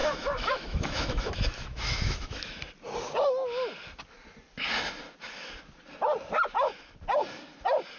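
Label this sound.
dog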